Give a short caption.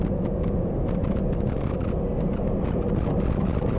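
Bus cruising at motorway speed, heard from inside the cabin: a steady low engine drone and tyre-on-road rumble, with many small clicks and rattles throughout.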